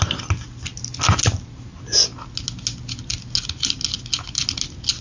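Small metal clicks and light scraping of hand tools working on a round Master padlock as it is taken apart, irregular, with a few louder clicks in the first half.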